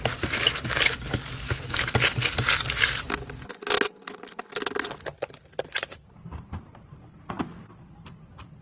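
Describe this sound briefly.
Hands kneading, pressing and poking several slimes in turn, making dense runs of sticky clicks, pops and crackles.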